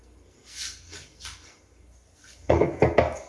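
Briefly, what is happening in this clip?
A metal cake pan of batter knocked on a countertop: light clicks.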